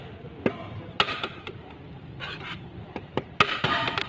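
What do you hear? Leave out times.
Metal serving spoon clinking and scraping against a large aluminium cooking pot and a steel plate as rice is dished out, in irregular clanks and scrapes.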